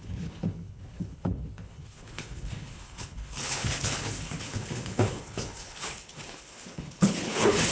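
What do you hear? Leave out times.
Packaging being handled and pulled off a motorcycle fairing.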